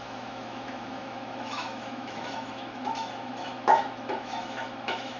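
Metal kitchenware clinking and scraping at a stock pot as coconut milk is added: soft scrapes, then sharp clinks about four seconds in and again near the end, over a steady low hum.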